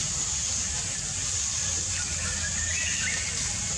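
Outdoor forest ambience dominated by a steady, high-pitched insect drone, with a brief high chirping call about three seconds in.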